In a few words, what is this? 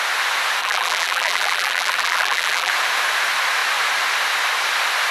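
rain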